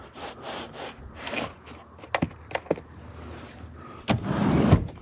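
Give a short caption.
Sharp clicks and rattles of power connectors and cables being handled and plugged together, irregular and scattered.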